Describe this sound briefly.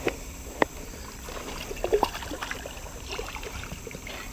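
A hooked bass thrashing and splashing at the water's surface as it is brought to the net. Several short knocks and clicks of gear on the boat come through it.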